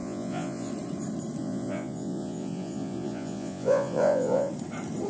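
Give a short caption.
Handheld butane blow torch burning with a steady hiss as its flame is played over a chicken carcass. Over the hiss come a dozen or so short pitched sounds.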